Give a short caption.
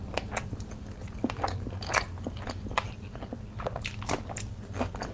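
Close-up mouth sounds of a person eating fried rice and butter chicken with his hands: continuous wet chewing and smacking with many quick clicks, and crunching bites of raw onion.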